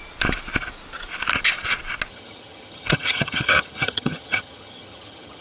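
Handling noise on a hand-held camera: irregular sharp clicks and knocks, with loud single ones about half a second, two seconds and three seconds in and clusters of smaller clicks and rubbing between them, stopping about two seconds before the end.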